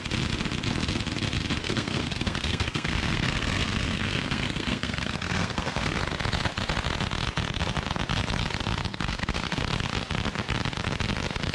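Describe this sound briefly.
Fireworks going off nonstop: a dense, unbroken crackle of many small bangs and pops.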